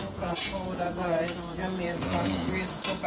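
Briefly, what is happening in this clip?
Metal spatula clinking and scraping against a stainless steel sauté pan as onions, peppers and pumpkin are stirred.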